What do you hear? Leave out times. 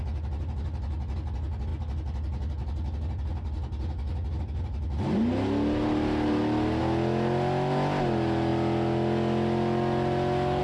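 A 1976 Chevy Nova drag car's 355 small-block Chevy V8 heard from inside the car.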